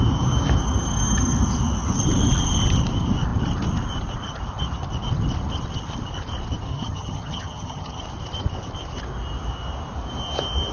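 Insects trilling in the forest: several steady high-pitched tones, some pulsing a few times a second, over a faint low rumble.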